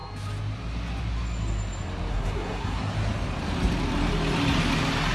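Scania city bus pulling away from a stop: a steady low engine drone with a broad hiss that builds from about three seconds in.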